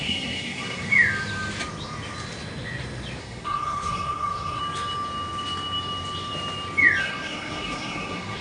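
Birds calling: two short, sharp calls that slide down in pitch, about six seconds apart, over long, steady high-pitched tones.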